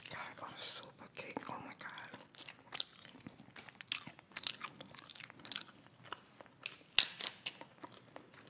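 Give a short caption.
Close-miked eating sounds: crunchy bites and chewing of a fried chicken sandwich and fries, full of irregular sharp crackles and wet mouth clicks.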